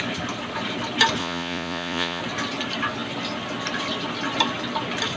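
Wire whisk stirring a thick, wet cassava cake batter in a glass baking dish: faint liquid squelching with light ticks of the whisk against the glass, one a little louder about half a second in.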